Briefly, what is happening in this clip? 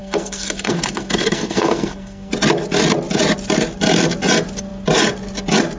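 Metal spoon scraping thick frost off a freezer wall.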